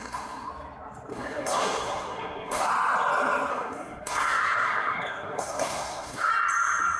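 Sneakers squeaking on a badminton court floor in short bursts, with indistinct voices in the hall, between rallies.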